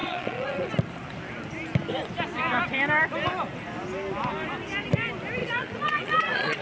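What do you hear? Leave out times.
Many voices shouting and calling across a soccer field during play, overlapping throughout.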